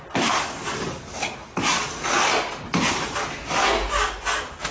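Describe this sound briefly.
Irregular rubbing and wiping strokes against a papered wall, with a few sharper, louder scrapes among them.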